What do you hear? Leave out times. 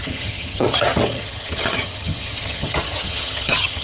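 Food frying in a hot pan.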